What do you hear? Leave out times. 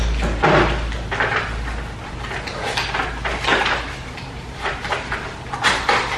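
Handling noises from unpacking a vacuum cleaner: knocks and clicks of its plastic parts and rustling of the cardboard box.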